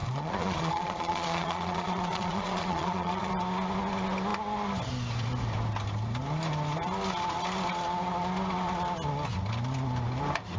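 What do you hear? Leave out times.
Turbocharged 16-valve Seat Ibiza stock-car engine heard from inside the cabin, racing hard: the revs climb and drop again and again as the driver accelerates, shifts and lifts for the corners, over a steady noise of tyres running on dirt.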